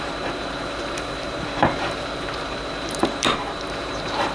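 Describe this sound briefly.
A metal spoon scooping thick blue cheese dressing from a ceramic bowl.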